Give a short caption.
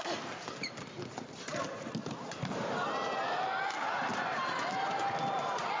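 Badminton rackets striking a shuttlecock in a fast rally: sharp cracks at uneven intervals, about a dozen in all.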